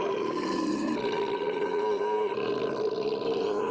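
A man's loud, long scream into a microphone, held on one steady pitch.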